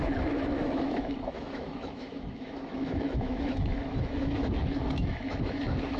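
Riding noise from a BMC Twostroke AL 2 hardtail mountain bike on dirt singletrack: tyres rolling and the bike rattling over bumps, with wind rushing over the microphone. It eases off about one and a half seconds in and picks up again about three and a half seconds in.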